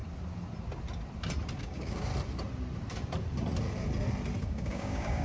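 A steady low rumble of street noise, with a few sharp clicks as metal tongs knock against the small metal apam balik pans while banana slices are laid in.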